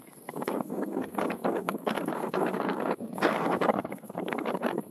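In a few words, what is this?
wind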